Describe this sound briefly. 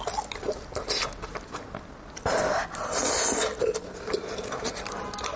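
Close-miked eating sounds from someone eating a cooked goat head: wet chewing, lip-smacking and sucking at the meat, with many sharp clicks and a few longer sucking noises.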